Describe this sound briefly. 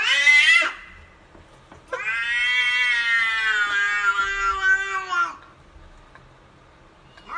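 Tabby-and-white cat meowing.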